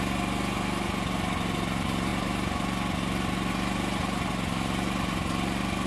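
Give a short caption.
Predator 8750 inverter generator's single-cylinder gasoline engine running at a steady speed, running on the fuel left in its carburetor as the carburetor empties.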